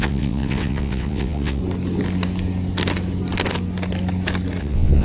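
Plastic bag of dry groundbait being handled and poured into a mix that has come out too wet, giving scattered crinkling clicks. Under it runs a steady low motor hum.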